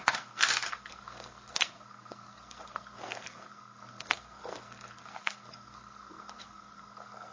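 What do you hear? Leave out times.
Snack-bag crinkling and rolled tortilla chips clattering in a plastic bowl as they are handled.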